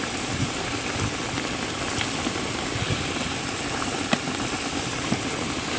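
Beef tripe boiling in water in a wide metal pan: a steady bubbling hiss with a few small scattered pops.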